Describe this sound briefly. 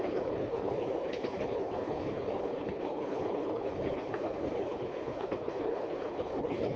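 Passenger train running at speed, heard from an open carriage window: a steady, loud rumble of wheels and running gear with wind buffeting the microphone, and faint clicks from the rail joints.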